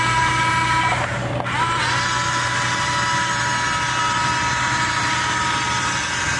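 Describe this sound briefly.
Electric drive motors and gearboxes of a radio-controlled tracked crawler whining as it drives. It stops and starts several times, the whine rising in pitch each time it spins back up.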